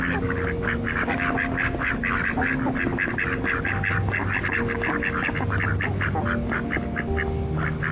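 A flock of mallard ducks quacking in a rapid, overlapping chatter of many short calls a second. It is loudest in the middle and thins out to scattered quacks near the end.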